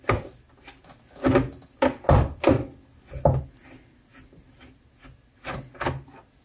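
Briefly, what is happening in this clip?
Irregular knocks, taps and thunks of the plastic housing of a small air compressor being handled, turned and shifted on a wooden workbench.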